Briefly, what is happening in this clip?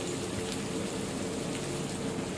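Chopped onions sizzling in hot oil in a stainless steel kadai: a steady frying hiss, with a faint steady hum underneath.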